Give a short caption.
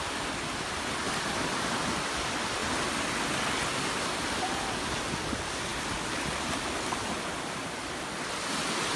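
Small sea waves breaking and washing up a shallow sandy beach.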